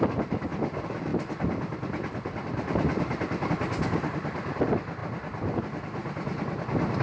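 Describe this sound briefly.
Passenger train coach in motion, heard from its open doorway: a steady running noise with the wheels clattering irregularly over the track.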